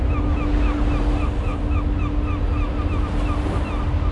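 Churning wake water rushing behind a moving ship, mixed with wind buffeting the microphone. A steady low hum runs underneath.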